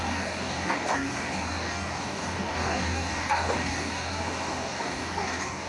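Concrete mixer pump running steadily while it pumps concrete: a constant low hum with even machine noise over it.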